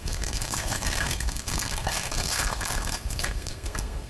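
The wrapper of a 2017-18 Select basketball card pack being torn open by hand, crinkling and crackling in uneven bursts for about three seconds, loudest a little past the middle.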